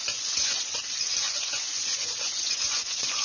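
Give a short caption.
Sliced onions frying in hot oil in a metal kadhai, sizzling steadily while a metal spatula stirs and scrapes them, with many short clicks of the spatula against the pan.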